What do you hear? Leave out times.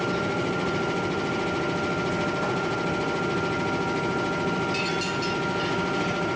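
Steady drone of heavy forge machinery running.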